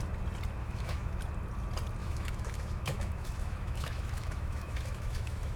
Berlin, Plänterwald, Spree - Spreepark soundscape, powerplant, ferris wheel
Saturday noon, the ice has gone quickly after a few mild days; waves of the Spree, always the sounds from the power station, after a minute the ferris wheel at the nearby abandonded funfair starts squeaking
(SD702, DPA4060)
Berlin, Germany